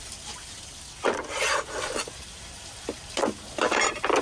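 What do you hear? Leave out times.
A knife cutting up raw whole chickens on a wooden cutting board: scattered sharp knocks of the blade meeting the board, with short wet cutting and handling noises between.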